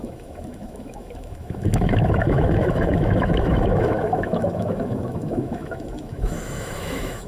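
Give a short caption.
Scuba diver breathing through a regulator underwater: a short hissing inhale.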